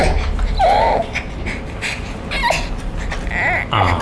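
A young child whimpering: a loud wavering cry breaks off at the start, then a few short whimpers follow.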